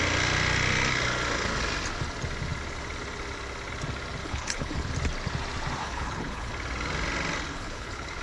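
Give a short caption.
Motorcycle engine running while the bike rides slowly at low speed.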